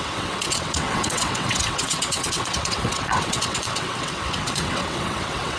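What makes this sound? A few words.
fly tying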